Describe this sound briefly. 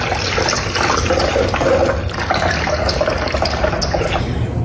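Water and concentrated antifreeze poured from plastic jugs into a plastic funnel, filling the engine's cooling system with coolant.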